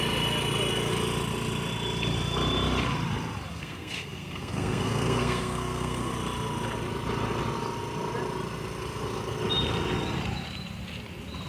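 Small motor scooter engine running at low speed, its note rising and falling as the rider throttles on and off around a tight figure-eight course.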